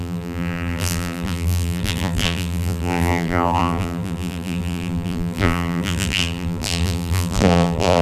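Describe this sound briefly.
A man's short wordless vocal sounds, hums and murmurs with a gliding pitch, between scattered small clicks and taps from marker work on paper.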